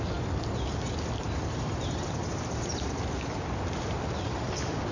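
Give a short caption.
Outdoor ambience: a steady low rumble with scattered faint short high chirps and light clicks.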